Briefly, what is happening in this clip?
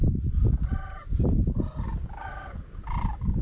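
Sandhill cranes calling overhead.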